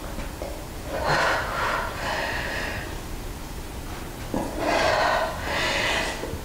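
A woman's faint breathing under exertion during dumbbell pullovers: two pairs of breaths, in and out, one about half a second in and one about four and a half seconds in, the second exhaled as she lifts the weight back up.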